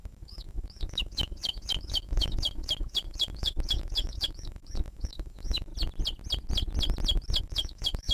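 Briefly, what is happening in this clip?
Booted eagle chick begging while being fed.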